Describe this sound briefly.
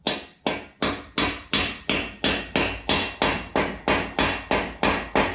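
Hammer tapping a Woodruff key down into the keyway on the nose of a Manley stroker crankshaft.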